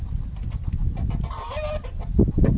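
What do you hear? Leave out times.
Chickens clucking repeatedly, with a few sharp clicks and taps of plastic bottles being handled.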